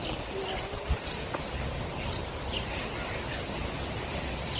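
Small birds chirping: short, high, falling calls at about two a second, over a steady low rumble.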